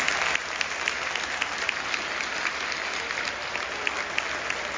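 Stadium crowd of football supporters applauding, a dense steady patter with single sharp claps standing out; it drops a little in loudness about half a second in.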